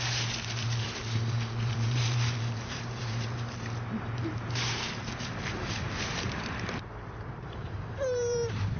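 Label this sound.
leaves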